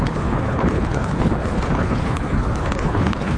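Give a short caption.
Steady rush of strong wind on the microphone mixed with the roar of heavy storm surf, with small crackles scattered throughout.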